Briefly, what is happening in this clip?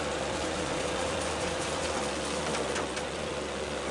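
A tractor and side-mount blueberry harvester running steadily while harvesting: a constant engine drone under the busy rattle of the harvester's shaking machinery working through the bushes.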